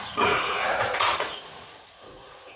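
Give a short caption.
A person moving about and handling things off to the side: scattered clicks, knocks and rustles.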